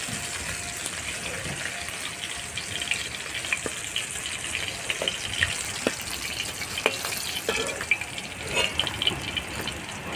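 Hot mustard oil sizzling steadily in a wok after fish steaks have been fried in it, with a few light clicks from a metal spoon.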